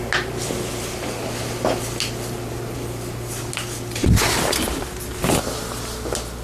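Chiropractic wrist and hand adjustment: scattered soft clicks and knocks, the loudest a dull thump about four seconds in, over a steady low room hum.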